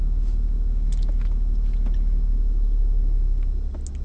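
Low, steady rumble of a car running, heard inside its cabin; the rumble drops in level near the end.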